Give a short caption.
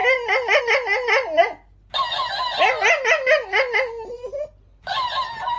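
A Shiba Inu's high-pitched, warbling whines in three bursts, the pitch wobbling quickly up and down.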